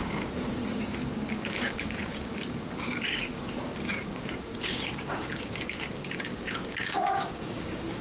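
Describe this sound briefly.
A cat chewing and crunching treats eaten from a hand, with many small wet clicks and crackles.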